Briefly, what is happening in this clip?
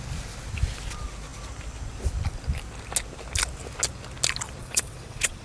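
A person chewing and crunching food close to the microphone, with crisp bites scattered irregularly throughout.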